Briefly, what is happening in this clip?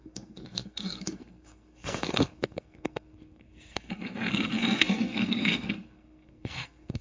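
1970s die-cast toy vans being rolled and moved by hand on a hard tabletop: the small wheels and metal bodies scrape, with sharp clicks and knocks as they are picked up and set down.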